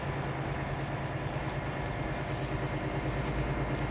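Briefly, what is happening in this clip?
Semi truck's diesel engine running at a steady cruise, heard from inside the cab as an even low drone.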